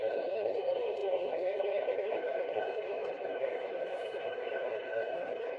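Lionel O-gauge Union Pacific Veranda turbine and Challenger locomotives running together: a steady whir and hiss with a constant high whine, without any beat.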